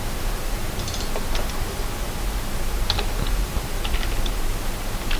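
Scattered single clicks of a computer mouse and keyboard keys, about ten spread unevenly, over a steady low hum.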